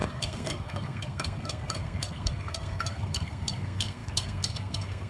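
Barbecue sauce thinned with Dr Pepper being poured from a bowl into a cast-iron Dutch oven over sliced onions: a quiet pour with a run of small, irregular wet splats and drips, several a second.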